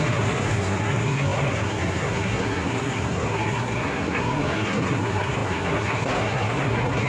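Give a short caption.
Chicken in kremes batter deep-frying in a wok of hot oil, sizzling and bubbling steadily, over a steady low rumble.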